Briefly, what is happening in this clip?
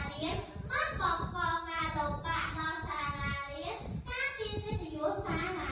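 A young girl's voice speaking Khmer into a microphone, delivering a speech with only brief pauses between phrases.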